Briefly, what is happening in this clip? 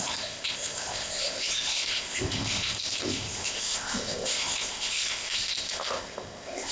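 Folded paper boat crinkling and rustling in irregular crackles as hands pull it open.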